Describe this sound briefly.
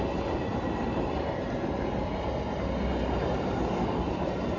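Passenger train passing through the station without stopping.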